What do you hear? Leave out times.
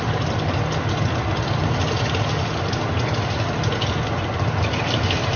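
Rice poured from a plastic bowl into a pot of boiling water: a steady bubbling hiss with many small splashes and ticks as the grains go in, over a steady low hum.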